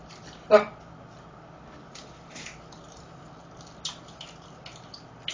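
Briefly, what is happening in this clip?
Crispy fried chicken being torn apart by hand and chewed close to the microphone: irregular sharp crunches and crackles of the fried batter and bone.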